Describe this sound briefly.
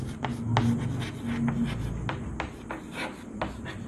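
Chalk writing on a chalkboard: an irregular run of sharp taps and short scratches as letters are formed.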